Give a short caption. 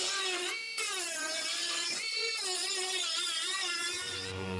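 Pneumatic cut-off wheel whining as it cuts through the sheet-metal rocker panel, its pitch wavering up and down under load.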